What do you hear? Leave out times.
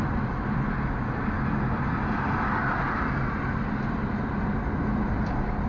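Steady engine drone and tyre-on-road noise inside a car cruising on a highway, picked up by a dashcam microphone.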